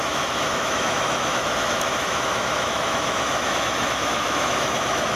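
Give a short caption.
Diesel engine of a Class 43 HST power car running steadily as the train moves slowly through the station, its sound growing gradually louder.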